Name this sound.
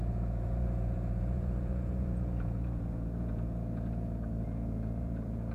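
truck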